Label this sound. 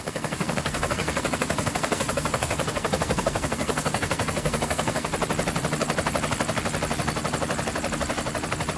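noise soundtrack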